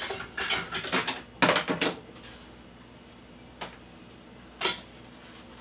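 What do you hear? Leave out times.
Kitchen utensils and pans clattering as they are handled.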